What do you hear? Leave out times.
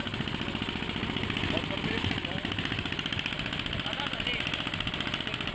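Başak 17 small tractor's engine running as the tractor drives along a rough dirt track, a fast, steady chugging beat.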